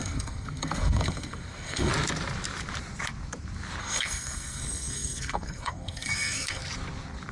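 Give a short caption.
Handling noises aboard a fishing kayak on the water.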